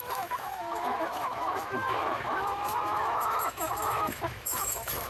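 A flock of hens clucking and chattering, several birds calling over one another at once.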